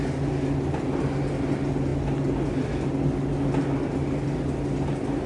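Steady low mechanical hum with a constant pitch.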